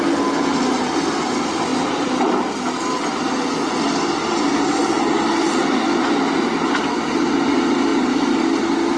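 Sunward SWE210 crawler excavator's diesel engine running steadily under working load as the machine swings its boom and digs its bucket into soil. A sharp knock about two and a half seconds in, with lighter clicks later.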